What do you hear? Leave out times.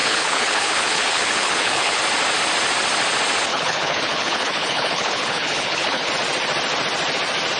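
Belt-fed light machine gun on a bipod firing long, unbroken full-auto strings.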